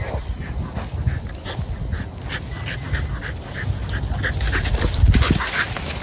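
Two pit bull-type puppies play-fighting on dry leaves: paws scuffling and rustling in the leaf litter, with short whines from the dogs and a louder low thump about five seconds in.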